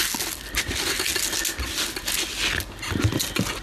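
Hands sweeping and pressing across the plastic film on a diamond painting canvas to flatten it, a crinkling, rustling sound in short irregular strokes.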